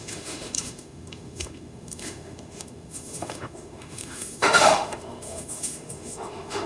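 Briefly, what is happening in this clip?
Handling noises on a tabletop: scattered taps, clicks and rubbing.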